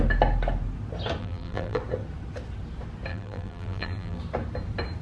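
Scattered metallic clinks and light taps as the stator cover is handled and worked against the Yamaha Warrior 350's engine case, several in quick succession in the first couple of seconds and sparser after.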